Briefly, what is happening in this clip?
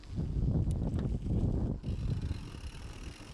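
Mountain bike riding down a dry dirt singletrack: a steady rumble of tyres on dirt and wind on the microphone, with frame and chain rattling and knocking over bumps, and the rear freehub's ratchet buzzing while coasting.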